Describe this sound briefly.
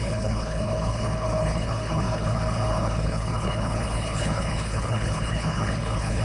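JCB 3DX backhoe loader's diesel engine running steadily while its backhoe digs soil.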